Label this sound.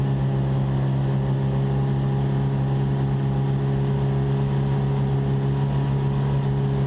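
car engine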